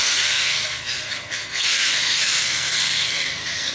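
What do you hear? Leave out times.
HSP 1:10 4WD brushed electric drift car driving and sliding on a tile floor: the brushed motor and drivetrain whir with a hiss of tyres on the tile, surging and easing with the throttle and dropping out briefly a few times.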